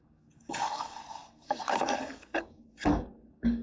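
Close handling noise: a light tap, two bursts of crinkly rustling, then two dull thumps in the last second as the camera is moved.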